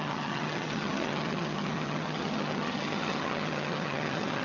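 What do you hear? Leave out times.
A pack of pure stock race cars running at racing speed, their engines making a loud, steady drone.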